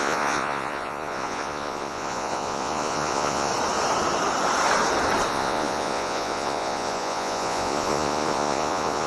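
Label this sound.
surf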